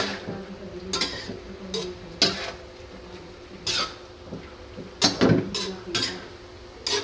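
A metal spatula scraping and knocking against a stainless steel wok as cubed tofu is stir-fried: about ten sharp strokes at uneven intervals, several close together around the middle.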